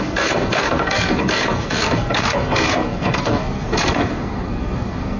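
Hand ratchet wrench clicking in quick, even strokes, about three a second, as the bolt holding the air filter housing is tightened down; the clicking stops about three and a half seconds in once the bolt is snug.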